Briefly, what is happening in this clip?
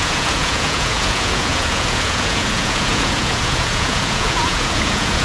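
Steady, even rush of falling water.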